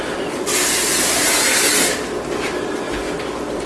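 Cooking spray hissing from an aerosol can, a single steady spray lasting about a second and a half.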